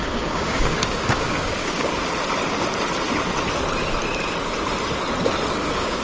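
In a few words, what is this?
river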